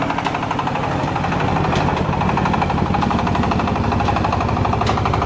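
A small engine running with a fast, even chugging, plus a few sharp clicks.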